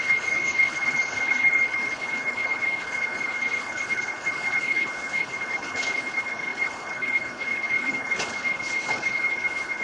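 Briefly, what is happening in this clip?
Ae 8/14 11801 electric locomotive rolling slowly past.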